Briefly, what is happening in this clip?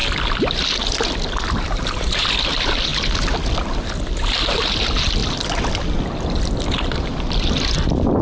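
Whitewater of a Colorado River rapid, a loud, even rush of water from a kayak-mounted camera.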